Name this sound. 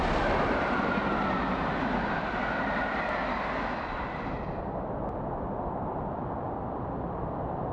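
steam train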